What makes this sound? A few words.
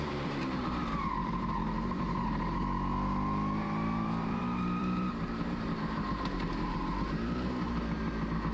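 motorcycle engine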